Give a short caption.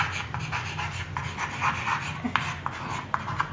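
Chalk writing on a green chalkboard: an irregular run of short scratches and taps as letters are written out.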